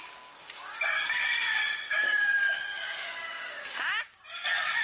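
Roosters crowing: several long, high calls overlapping, with a short break about four seconds in.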